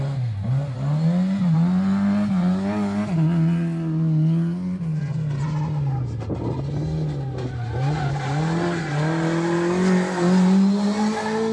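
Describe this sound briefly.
Lada rally cars driven hard: the engine revs rise and fall again and again through gear changes and lift-offs. Tyres squeal as the cars slide on tarmac.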